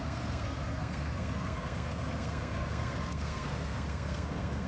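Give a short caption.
Combine harvester running: a steady, loud engine and machinery noise that holds even throughout.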